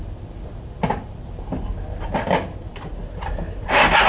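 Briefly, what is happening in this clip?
Light handling noises while working on the engine: a few faint clicks and knocks.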